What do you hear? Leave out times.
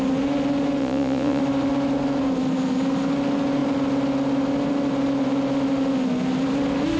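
FPV quadcopter's motors and propellers whining at a steady, fairly even pitch that rises and dips slightly now and then.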